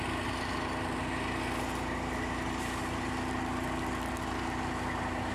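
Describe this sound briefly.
Fire truck engine running steadily, with a steady high whine over its drone.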